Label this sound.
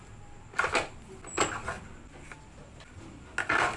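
plastic packaging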